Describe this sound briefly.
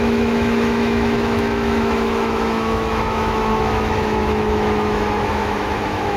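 Seibu 2000 series electric train running, heard from inside the car: a steady motor whine over the low rumble of wheels on rail.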